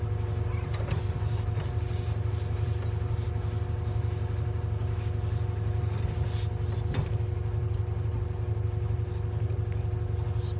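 Steady low machine hum with a few constant tones above it, like a motor or pump running, and a couple of faint clicks.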